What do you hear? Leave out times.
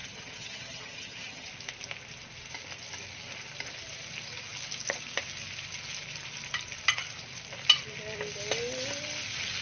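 Chopped aromatics sizzling in hot oil in a wok, with a metal spatula scraping and clicking against the pan as it stirs.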